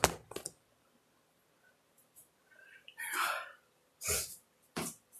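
Handling noise: a quick cluster of knocks and clicks as a hand touches the phone camera, then a short breathy rush about three seconds in and two sharper knocks soon after.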